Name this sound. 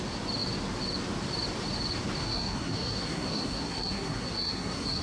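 cricket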